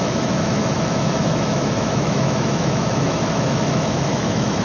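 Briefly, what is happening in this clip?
Helicopter cabin noise in flight: a loud, steady drone of turbine engine and rotor with a constant whine on top.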